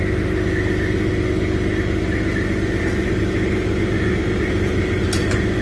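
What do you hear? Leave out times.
Heavy equipment engine running at a steady speed, with a few faint clicks and knocks.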